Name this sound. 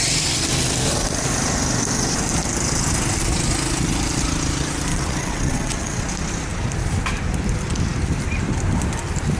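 motorcycle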